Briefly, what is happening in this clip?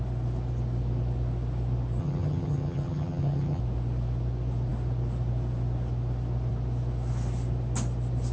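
A steady low hum throughout.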